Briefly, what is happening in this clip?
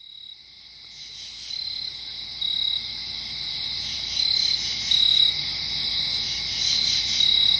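Night chorus of crickets chirping in a dense, steady, high-pitched drone.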